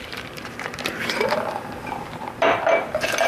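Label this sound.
cocktail shaker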